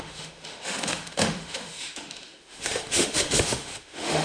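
Packaging being handled: a cardboard box and a plastic-wrapped air-conditioner indoor unit knocked and rubbed, with a few scattered thuds.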